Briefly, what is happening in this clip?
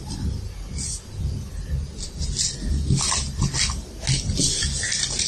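Small plastic toy pieces clicking and rustling as hands pick them up, move them and set them down.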